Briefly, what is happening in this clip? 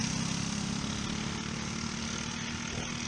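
A pack of Briggs & Stratton LO206 single-cylinder four-stroke racing karts running past on track.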